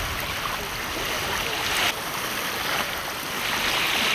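Steady outdoor noise of sea water and wind, changing abruptly about two seconds in and again a second later.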